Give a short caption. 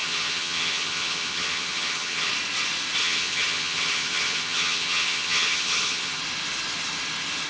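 1884 Cooke-built Colorado & Southern 2-6-0 steam locomotive No. 9 standing with steam hissing.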